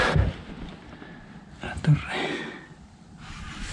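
Only speech: a man says a couple of short words in Spanish, with faint background between them.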